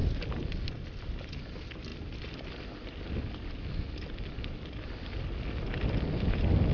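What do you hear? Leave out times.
Wind buffeting an action camera's microphone while riding a mountain bike on a dirt trail, with tyres on loose gravel and small clicks and rattles from the bike.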